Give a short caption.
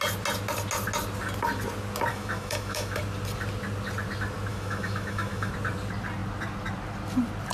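A scoop tapping and scraping inside a metal tin of powdered formula milk as powder is scooped out for a baby bottle.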